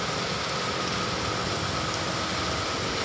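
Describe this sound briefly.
Heavy tropical rain falling steadily: a constant, even hiss.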